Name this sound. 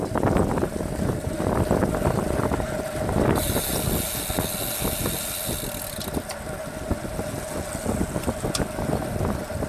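bicycle wind noise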